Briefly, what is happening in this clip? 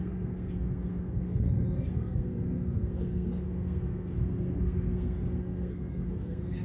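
Outdoor ambience.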